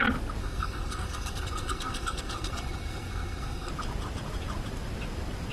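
Red squirrel chewing black oil sunflower seeds right beside the microphone, a steady run of small crunching ticks. A single sharp, loud knock comes just after the start, and a fast, high-pitched run of ticks lasts about two seconds from about half a second in.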